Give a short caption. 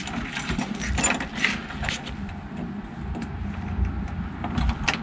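Keys on a ring jingling softly, with small irregular metal clicks, as the key in a 1966 Ford Mustang's ignition lock cylinder is worked and a paper clip is pressed into the cylinder's release hole to free it.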